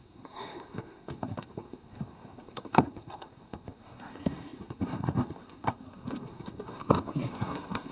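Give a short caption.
Hands handling coax cables, wires and a plastic wall plate.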